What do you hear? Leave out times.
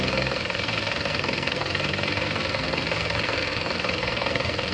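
A steady engine drone.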